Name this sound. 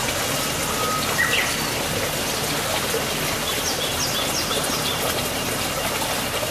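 hiss and birds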